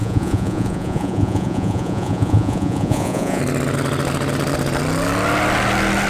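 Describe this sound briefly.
Two V8 drag cars, a twin-turbo Camaro and an LS-swapped Dodge Coronet, rumbling at the starting line.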